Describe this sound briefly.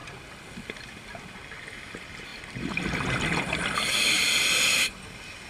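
Scuba regulator breathing heard underwater.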